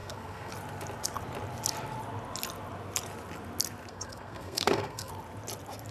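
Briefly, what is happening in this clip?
A person chewing mouthfuls of rice and curry, with frequent small wet clicks and smacks of the lips and tongue.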